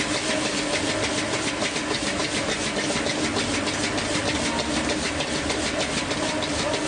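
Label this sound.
tapping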